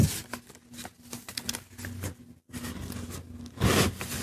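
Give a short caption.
A sheet of paper being folded and creased by hand.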